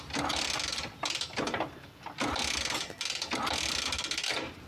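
Ratchet wrench clicking in repeated short strokes while loosening the spark plug of a Honda SP 125 motorcycle, several bursts of rapid clicks with brief pauses between them.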